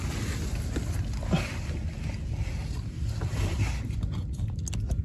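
A hand groping in wet mangrove mud inside a crab burrow: soft squelching and sucking noises, with one brief louder squelch about one and a half seconds in.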